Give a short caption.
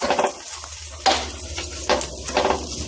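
Wooden spatula scraping and knocking against a frying pan as buttered sandwiches are turned over.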